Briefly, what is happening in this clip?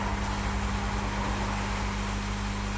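A steady hiss over a low, even hum as a heat tool warms a thick battery-cable terminal lug for soldering.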